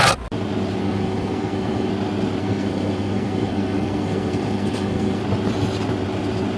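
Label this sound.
scroll saw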